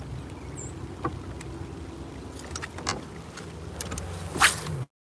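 Steady low hum of a bass boat's electric trolling motor, with scattered faint clicks and one sharper tap near the end. The sound cuts out briefly twice near the end.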